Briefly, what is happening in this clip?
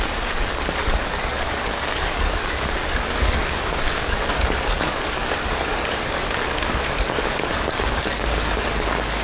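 Steady rain falling on hard surfaces, with many individual drops ticking close by.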